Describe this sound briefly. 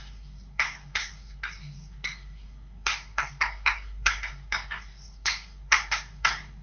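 Chalk writing on a blackboard: short, sharp taps and scratches of the chalk, coming in irregular runs of a few strokes at a time as symbols are written out.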